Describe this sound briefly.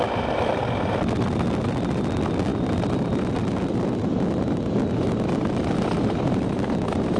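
Ice yacht sailing fast on black ice: a steady rushing rumble of the steel runners on the ice and wind on the microphone.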